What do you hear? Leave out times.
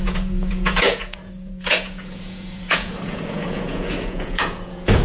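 Cabin door being unlatched and opened: several separate clicks of the lock and latch.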